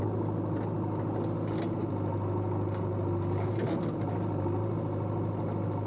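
An engine idling steadily, a low even hum, with a few light clicks on top.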